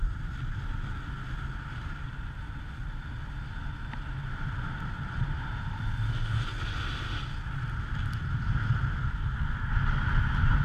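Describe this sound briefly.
Snowboard sliding over packed snow, its hiss swelling now and then, with wind rumbling on the pole-held camera's microphone.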